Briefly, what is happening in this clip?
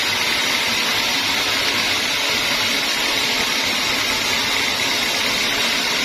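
Band sawmill blade cutting lengthwise through a large, very old teak log, a steady, continuous machine whine with the rasp of the cut.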